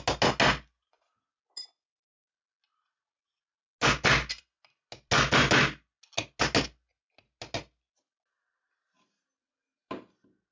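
Several short clusters of sharp clicks and knocks, then a single softer knock near the end: small steel parts of a hydraulic jack's valve handle, a threaded stem and a slotted sleeve, handled and fitted together against a steel machine vise.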